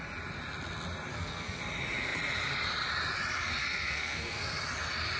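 Model diesel locomotive running along the track close by: a steady mechanical whine over a low hum that grows louder as the engine approaches, loudest about three to four seconds in as it passes.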